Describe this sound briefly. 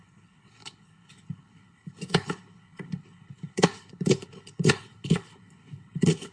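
Dry, papery onion skin crackling and tearing as it is peeled off the onion by hand and knife.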